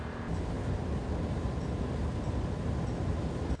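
Steady low rumble and rushing noise of a boat under way: outboard motor running, with wind and water noise.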